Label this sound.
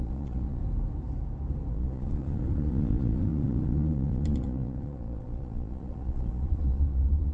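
car engine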